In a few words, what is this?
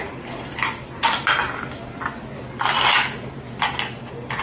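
toys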